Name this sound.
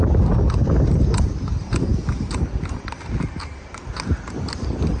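horse hooves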